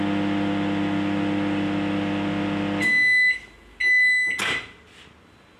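Microwave oven running with a steady electrical hum that cuts off about three seconds in as the timer runs out, followed by two beeps about a second apart and a sharp click as the door is opened. The oven is on a test run with a new fuse fitted, yet it still does not heat.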